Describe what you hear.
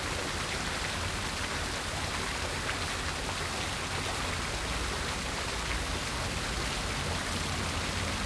Soundscapes > Urban
A recording of water passing through a canal lock to fill up again.